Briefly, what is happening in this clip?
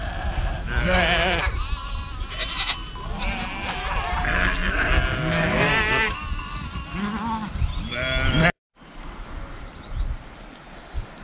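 A flock bleating, with many overlapping, quavering bleats.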